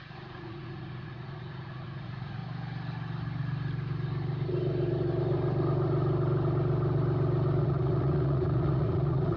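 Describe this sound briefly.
2002 Pontiac Grand Prix GT's 3800 Series II V6 with a short ram intake, heard at the exhaust tip. The engine runs steadily.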